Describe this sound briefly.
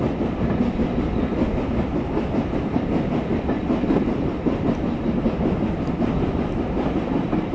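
Hunslet Austerity 0-6-0 saddle-tank steam locomotive working a train at speed: steady chuffing from its exhaust mixed with the carriage wheels clattering over rail joints, heard from an open carriage window.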